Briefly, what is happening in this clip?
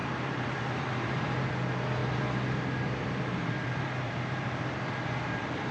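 John Deere 7550i self-propelled forage harvester running as it drives toward the listener.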